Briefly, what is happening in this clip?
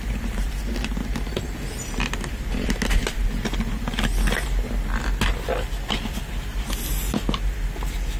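Rubber protective holster being pulled and peeled off a plastic multimeter by hand: scattered rubbing and small clicks and knocks.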